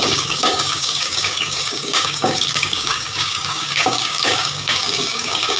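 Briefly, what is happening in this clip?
Sliced onions, green chillies and capsicum sizzling in hot oil in a kadhai.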